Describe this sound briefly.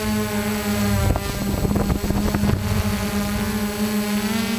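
Multirotor drone's DJI E300 electric motors and propellers running close to the microphone: a steady buzzing hum with a strong low tone and many overtones, its pitch wavering slightly.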